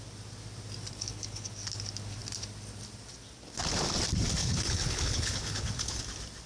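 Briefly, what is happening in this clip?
Birds taking off from the ground.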